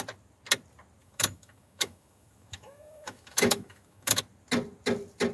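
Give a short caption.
About ten sharp, dry clicks at irregular spacing from a BAW truck's ignition and starter circuit as the driver tries to start it and the engine does not crank, which he takes for a flat battery.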